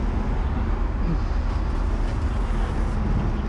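Steady low engine drone of the fire brigade's aerial ladder truck running while the ladder moves, with a short click about three seconds in.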